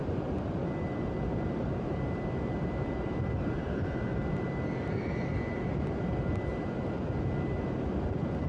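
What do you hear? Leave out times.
E7/W7 series Shinkansen standing at the platform with its onboard equipment running: a steady rushing hum.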